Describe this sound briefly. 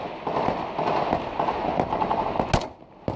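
Heavy small-arms fire in urban combat.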